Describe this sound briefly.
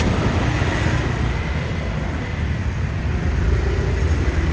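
Street traffic of motor scooters and small vehicles passing close by, engines running, swelling louder several times as each one goes past.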